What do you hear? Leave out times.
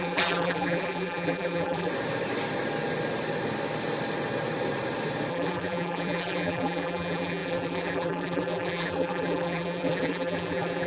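Laser marking machine running as it engraves a stainless steel mug: a steady whirring hum with a faint thin whine, broken by a few sharp clicks.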